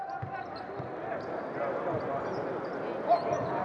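Live basketball play in a large arena: players' voices and calls, with scattered low thuds of the ball and feet on the hardwood court.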